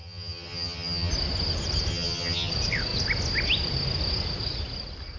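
Steady high-pitched insect drone in the forest, with a songbird singing a quick run of looping high notes about one and a half seconds in, then a few short whistled slurs; a low rumble sits underneath.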